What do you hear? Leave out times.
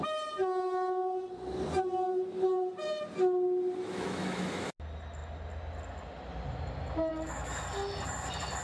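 Horns of passing British passenger trains sounding in short blasts that switch between a lower and a higher note, in a string of separate clips cut abruptly one after another. The engine and wheel noise of the passing trains runs underneath.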